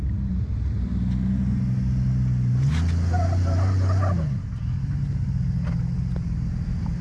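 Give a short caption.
Off-road Jeep engine running at low revs while crawling over rock, its pitch rising and falling slowly with the throttle.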